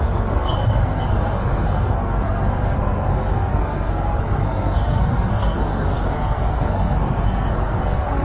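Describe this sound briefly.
Steady background hiss with a faint, high, constant whine, and a small bird chirping in the background: short single chirps, about a dozen, coming in loose groups.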